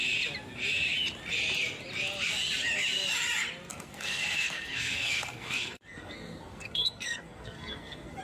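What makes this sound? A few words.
parrot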